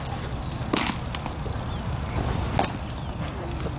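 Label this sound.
catcher's mitt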